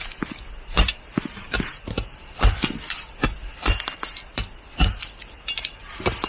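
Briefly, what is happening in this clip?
A long knife chopping dry sticks into firewood.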